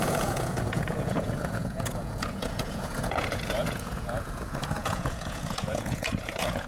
Tempelhof, Berlin, Deutschland - skater area
Skater's area on the former Tempelhof airport
(Sony PCM D50, DPA4060)